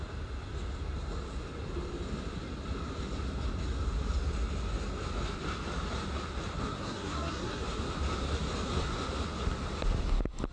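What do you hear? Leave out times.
Freight train wagons rolling past at speed behind a VL10 electric locomotive.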